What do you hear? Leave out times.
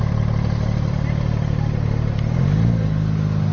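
Porsche 911 GT3's naturally aspirated flat-six running at low revs as the car creeps past, loud and steady.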